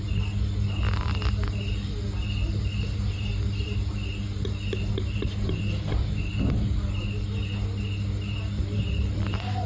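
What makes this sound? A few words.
insect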